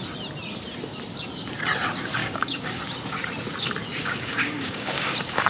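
Two dogs play-fighting, making short scattered yelping and snarling sounds, bunched in two flurries about one and a half seconds in and near the end.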